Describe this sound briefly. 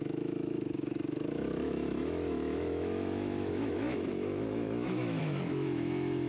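Yamaha YFZ450R sport quad's single-cylinder four-stroke engine under way, its pitch rising and falling over and over as the throttle is worked on and off.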